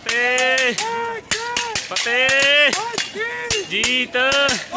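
Repeated sharp clacks of gatka sticks striking each other and small round shields in sparring, several a second. Over them run loud, drawn-out voice-like notes that arch up and down in pitch.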